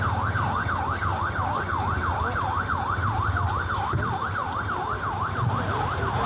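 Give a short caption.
Vehicle siren in a fast yelp.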